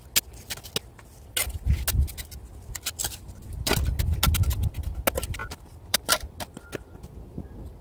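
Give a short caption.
Irregular sharp knocks and taps of work on cement-block steps, from a tool and boots on block, brick and packed soil.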